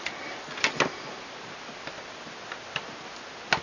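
Lego plastic bricks and a minifigure clicking and tapping as they are handled and set into place: a few scattered sharp clicks, the loudest near the end.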